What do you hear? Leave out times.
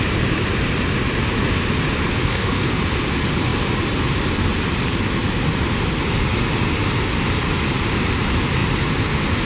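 Turbulent floodwater rushing through a washed-out causeway.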